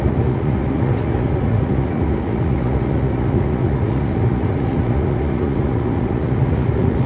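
Steady low hum and hiss of background room noise, like an air conditioner or fan running, with no distinct events.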